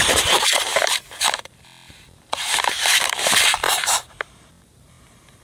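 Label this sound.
microphone handling noise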